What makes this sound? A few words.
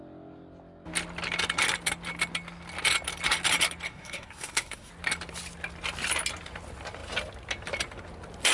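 hand truck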